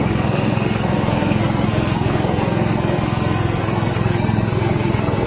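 Small 6.5 hp single-cylinder engine running steadily, driving a mini rice mill while it mills paddy into rice. It stops abruptly near the end.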